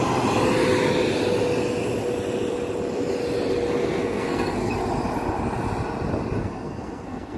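Large tour coaches driving past close by, one after another: diesel engine and tyre noise, with a faint held tone through the first half. The noise eases slowly toward the end.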